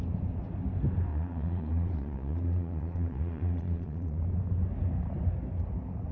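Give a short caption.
De Havilland DHC-3 Otter floatplane climbing away just after takeoff, its engine and propeller giving a steady low rumble.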